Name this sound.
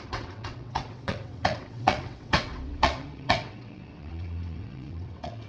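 cooking pot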